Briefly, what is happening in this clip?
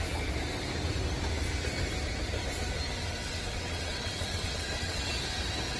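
Cars of a CN mixed freight train rolling past at speed: a steady rumble of steel wheels on the rails.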